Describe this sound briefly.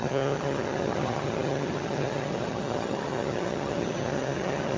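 Hardinge Quest GT27 super-precision CNC gang lathe running under power: a steady mechanical hum with a constant mid-pitched whine.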